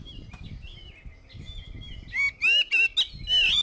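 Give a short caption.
Male oriental magpie-robin (kacer) singing.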